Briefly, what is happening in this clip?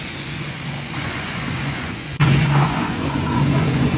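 Self-service car wash high-pressure washer: a steady pump hum under the continuous hiss of the water jet.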